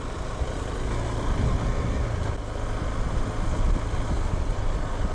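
Adventure motorcycle running at low speed over a wet, grassy dirt trail, with a steady engine note and a heavy low rumble.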